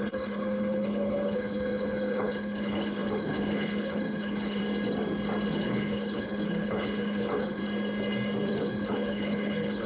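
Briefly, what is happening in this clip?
PocketNC V2 desktop five-axis CNC mill running as its spindle and end mill machine a blue workpiece. A steady hum carries on throughout, with short high tones from the axis motors starting and stopping over and over.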